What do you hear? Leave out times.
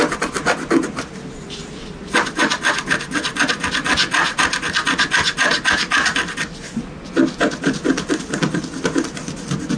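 Wooden stylus scratching the black coating off a scratch-art page in quick, short strokes.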